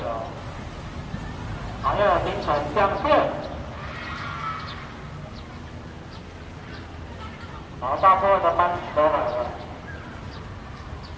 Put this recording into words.
Teacher making student in line 放學老師整隊聲